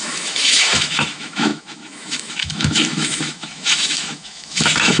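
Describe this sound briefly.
Handling noise from taking apart a Bridgeport variable-speed head's cast housing on a wooden workbench: the clicks of a T-handle hex key on a set screw.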